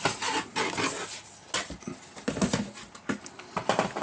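Cardboard packaging rustling and scraping in irregular handling noises as an action figure's cardboard insert tray is slid out of its box.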